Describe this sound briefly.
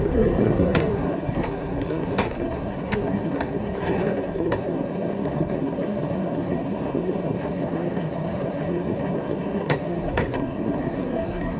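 Rain and distant thunder rumbling.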